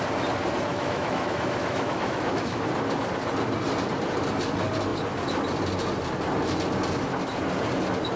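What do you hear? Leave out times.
Ruston & Hornby diesel locomotive running steadily under way, heard from inside the cab, with the wheels clicking over the rail joints.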